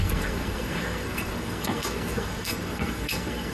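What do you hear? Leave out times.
Metal chopsticks and spoons clicking and scraping against paper instant-noodle cups in light, irregular taps, with eating noises from noodles being taken into the mouth.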